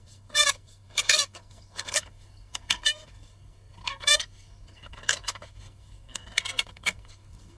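Bamboo rail squeaking as it is twisted and forced into the round socket of a bamboo post: a string of short, wavering squeals, about ten at irregular intervals, from the tight bamboo-on-bamboo joint rubbing.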